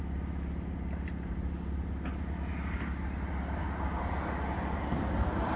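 A car driving past, its tyre and engine noise swelling through the second half and loudest near the end, over a steady low hum.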